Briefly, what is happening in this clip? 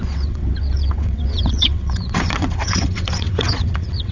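Baby chicks peeping.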